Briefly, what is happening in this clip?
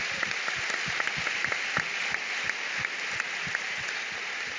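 Audience applauding.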